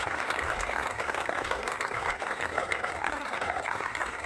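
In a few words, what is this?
crowd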